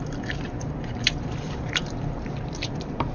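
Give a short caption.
Close-up eating sounds: chewing and biting.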